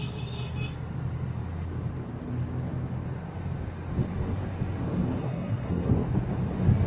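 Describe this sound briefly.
Motorcycle engine running steadily while riding through traffic.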